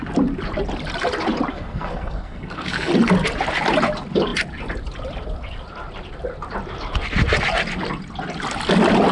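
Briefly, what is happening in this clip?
Water sloshing and trickling around a boat, in irregular surges.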